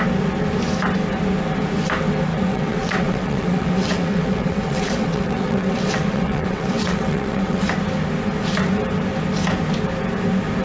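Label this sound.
knife chopping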